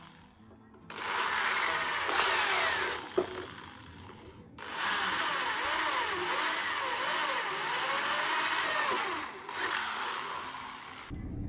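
Handheld electric drill with a large bit boring holes through the wooden top of a phin, run in three bursts: about a second in for two seconds, from about five seconds for nearly five seconds, then briefly near the end. Its whine rises and falls as the trigger is eased and the bit bites into the wood.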